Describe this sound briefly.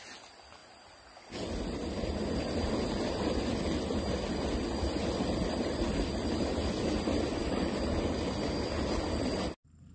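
Outdoor forest ambience with a steady high buzz, first with regular footsteps on a dirt path at a walking pace.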